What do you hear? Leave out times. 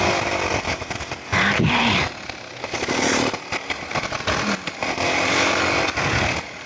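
Beta Xtrainer 300 two-stroke dirt bike engine on the move, revs rising and falling with the throttle.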